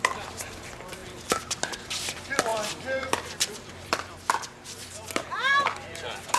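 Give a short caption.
Pickleball rallies: paddles striking the plastic ball in a string of sharp pops at irregular intervals, with background voices now and then.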